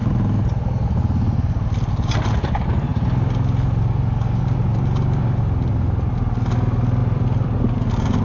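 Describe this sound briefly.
ATV engine running while being ridden off-road, its pitch shifting up and down with the throttle, with scattered knocks and clatter from the rough ground.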